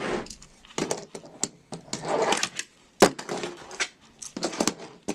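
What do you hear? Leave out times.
Handboard rolling across a tabletop, its small wheels giving a rough rolling noise broken by several sharp clacks as the board is popped and lands.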